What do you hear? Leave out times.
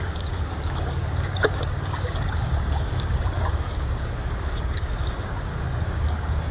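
River water rushing steadily around a wading angler's legs, close to the water, with a low rumble and a couple of small sharp clicks or splashes.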